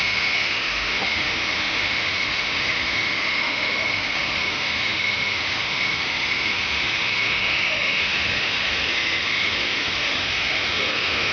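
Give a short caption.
Model trains running on the layout: a steady whirring hiss of metal wheels on rail and motor whine.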